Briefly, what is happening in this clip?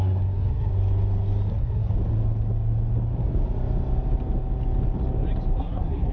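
Polaris Ranger XP 1000 Northstar UTV engine running while driving at low speed, heard from inside the closed cab as a loud, steady drone.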